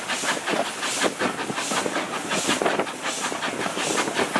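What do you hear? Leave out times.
Steam-hauled heritage train under way: steady hiss and running noise with regular exhaust chuffs repeating through, and wheels clicking over the rails.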